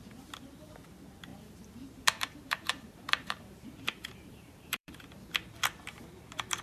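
Keys being pressed on a Dierya 60% mechanical keyboard with Outemu Brown switches: soft keystroke clicks, some single and some in short irregular clusters.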